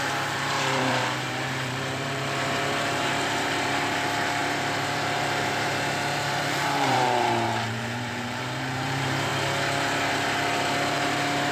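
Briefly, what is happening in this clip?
Rice straw chopper driven off a tractor, with the tractor engine and chopper drum running together at a steady hum.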